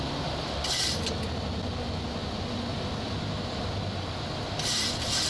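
Steady rushing noise of a Boeing 737-800 flight deck climbing after takeoff, airflow and engine noise together. Two short hisses come through, about a second in and again about five seconds in.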